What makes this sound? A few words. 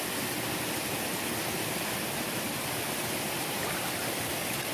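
stream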